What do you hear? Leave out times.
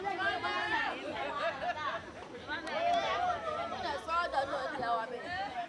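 A group of women chattering, several voices overlapping at once.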